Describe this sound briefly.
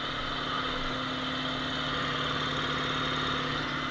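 Shop air compressor motor running steadily, a low hum with hiss.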